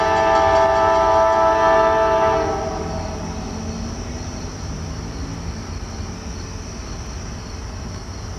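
Diesel locomotive air horn sounding one long blast of several notes together, lasting about three seconds, part of its warning for the grade crossing ahead. After the blast the approaching train's rumble carries on more quietly.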